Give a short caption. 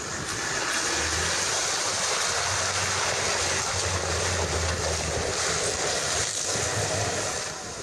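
Land Rover 4x4 engines working under load as the vehicles crawl through deep mud and up a muddy bank.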